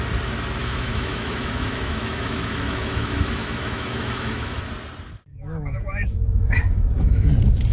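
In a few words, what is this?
car engine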